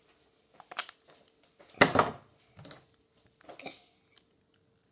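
Close handling noises at the microphone: a few light clicks about a second in, a short loud rustle about two seconds in, and more clicks near four seconds, over a faint steady hum.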